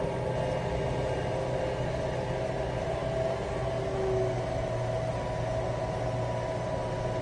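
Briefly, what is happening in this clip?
JCB 540-140 Loadall telehandler's diesel engine, heard from inside the cab while the machine drives.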